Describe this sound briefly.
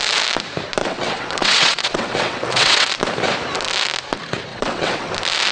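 Aerial fireworks firing in quick succession.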